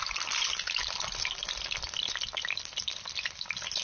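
Whole boiled eggs sizzling and crackling in hot oil in a kadhai, with a spatula stirring and turning them, giving occasional clicks against the pan.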